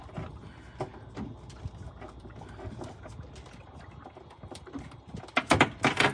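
Handling noises aboard a small fishing boat just after an amberjack is landed: scattered knocks and clatter, with a loud flurry of slaps and knocks about five and a half seconds in.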